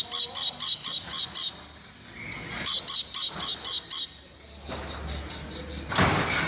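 Rainbow lorikeet calling in three runs of short, shrill, high notes repeated about five times a second, with a harsher, rasping burst about six seconds in.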